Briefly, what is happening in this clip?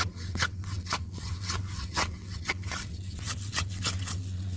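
A hand pushing through and pulling at a clump of sedge grass: irregular, crisp rustling and snapping clicks, over a steady low hum.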